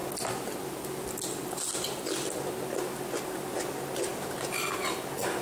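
A person eating: soft, irregular chewing and biting clicks at a slow, uneven pace. A sharper knock comes near the end.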